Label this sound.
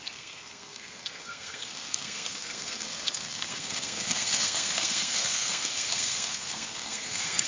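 footsteps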